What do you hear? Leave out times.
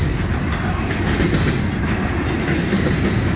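Double-stack intermodal freight train rolling past close by: a steady low rumble of steel wheels on rail.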